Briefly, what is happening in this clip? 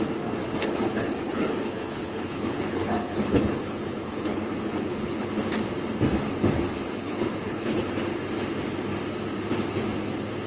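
Steady road and tyre noise inside the cabin of a 2011 Chevrolet Lanos cruising at highway speed.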